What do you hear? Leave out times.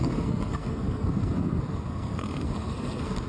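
City street traffic heard from a moving bicycle: a steady rumble of engines and tyres.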